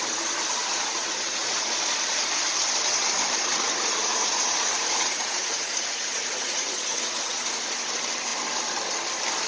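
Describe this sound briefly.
Prewar Marx tinplate toy trains running on metal track: a steady whir of the electric motor with the rattle of wheels on the rails.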